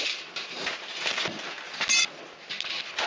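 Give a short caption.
Small steel hardware and sheet-steel workbench frame parts clinking and knocking as cross panels are bolted on by hand.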